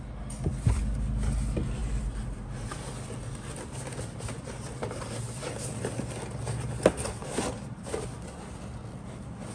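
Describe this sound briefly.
Handling noise from a plastic model kit and its cardboard box: scattered clicks, taps, rustles and scrapes of plastic sprues being moved.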